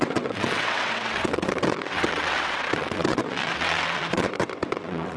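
Aerial fireworks shells bursting overhead: a dense, irregular run of sharp bangs and pops, several a second, some in quick clusters.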